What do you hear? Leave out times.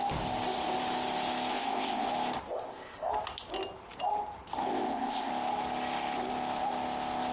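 Low-pressure washer's pump motor running with a steady hum while water sprays onto a bicycle.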